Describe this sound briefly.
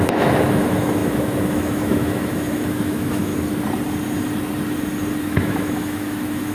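Aerial firework shells bursting in a string of about a dozen sharp bangs at uneven intervals, some in quick pairs. A crackling rumble trails the bigger ones.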